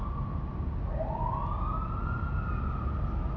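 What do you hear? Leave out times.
Police siren wailing: two rising wails.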